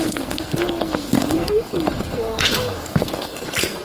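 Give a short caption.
Indistinct, distant voices talking, with scattered crunching footsteps on a gravel road.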